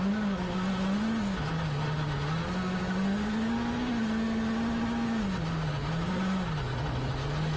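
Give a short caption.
Hyundai i20 N Rally1 Hybrid rally car's 1.6-litre turbocharged four-cylinder engine heard from inside the cockpit, driven flat out: the engine note climbs and drops again and again as the driver accelerates, shifts and lifts.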